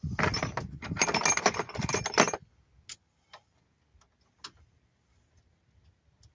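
Ratchet wrench clicking rapidly for about two seconds as a wheel-hub bearing mounting bolt is backed out, then a few scattered light ticks.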